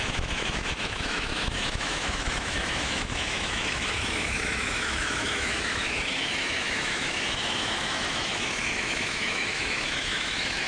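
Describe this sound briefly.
Steam car-wash machine's wand jetting steam.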